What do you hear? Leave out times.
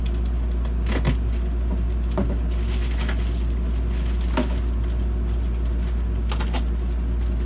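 A cardboard box being cut open with a utility knife and its paper and plastic packing handled: scattered sharp clicks, scrapes and rustles at irregular intervals, over a steady low hum.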